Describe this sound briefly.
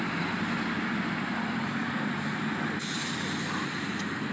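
Steady outdoor traffic noise from a nearby road.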